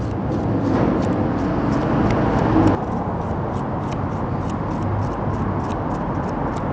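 Knife scraping the watery seeds out of cucumber halves on a wooden cutting board: faint soft scraping with small clicks, a little louder for a stretch about a second in.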